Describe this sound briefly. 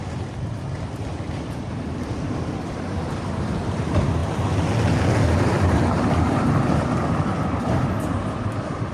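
Street traffic.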